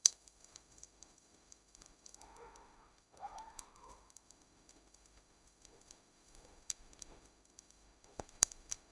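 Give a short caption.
Untreated hay burning and crackling faintly, with scattered sharp pops and snaps.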